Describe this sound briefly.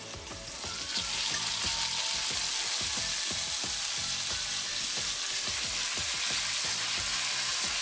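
Shallots, garlic, green chillies and brinjal sizzling in hot oil in an aluminium pressure cooker, stirred with a metal spatula that scrapes against the pan.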